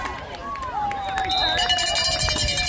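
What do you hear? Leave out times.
Spectators cheering and shouting.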